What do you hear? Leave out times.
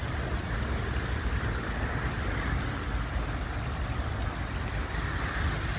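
Steady road traffic noise.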